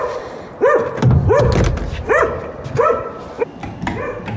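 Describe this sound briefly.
A dog barking repeatedly.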